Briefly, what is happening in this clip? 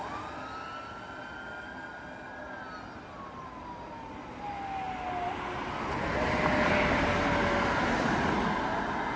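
Fire engine siren wailing in slow rising-and-falling sweeps as the truck approaches.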